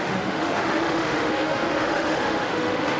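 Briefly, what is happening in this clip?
NASCAR stock cars' V8 engines running as cars pass along the front straight.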